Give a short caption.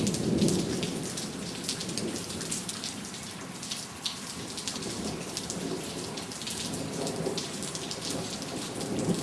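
Heavy rain falling steadily, with thunder.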